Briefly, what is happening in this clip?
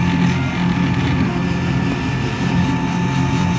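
Delta 3D printer printing, its stepper motors whining in short tones of shifting pitch that come and go as the effector moves, over a steady fan hum. The motors are driven by an Arduino Due on a hacked RAMPS 1.4 board, and the printer runs quietly.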